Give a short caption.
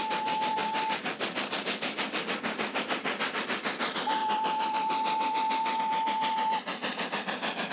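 Steam locomotive working hard with fast, even exhaust chuffs while its whistle sounds the grade-crossing signal: two long blasts, one short, one long.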